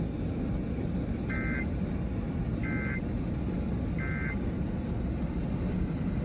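Three short warbling data bursts, about a second apart, of an Emergency Alert System end-of-message code, closing a broadcast National Weather Service tornado warning. Beneath them runs the steady road noise of a car driving on a wet highway.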